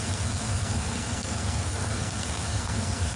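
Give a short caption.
Bánh chưng (sticky rice cake) shallow-frying in oil in a pan, the oil sizzling steadily with scattered small crackles as the cake crisps.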